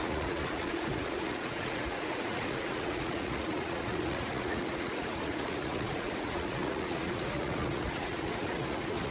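Steady rain falling, a constant even hiss of water with no letup.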